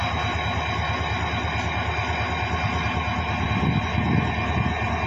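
Pakistan Railways HGMU-30 diesel locomotive idling steadily: a low engine rumble under a constant whine.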